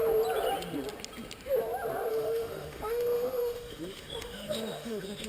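Hunting hounds baying faintly, in long drawn-out howls: one long call, a longer one about one and a half seconds in, then shorter calls near the end. The pack is giving tongue on a wild boar's trail.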